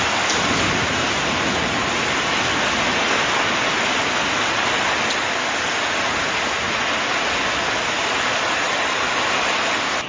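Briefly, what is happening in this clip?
Heavy rain pouring steadily in a thunderstorm.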